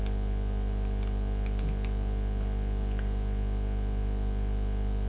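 Steady low hum, with a few faint ticks about one and a half seconds in.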